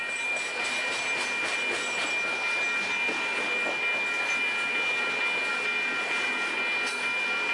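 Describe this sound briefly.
Coal hopper cars rolling past on the rails: steady wheel-and-rail noise carrying a constant high-pitched squeal, with rhythmic clicking from the wheels.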